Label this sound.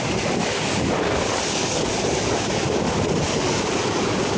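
surf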